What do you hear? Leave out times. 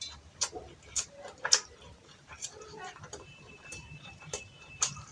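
Close-miked mouth sounds of a man chewing mouthfuls of rice and curry.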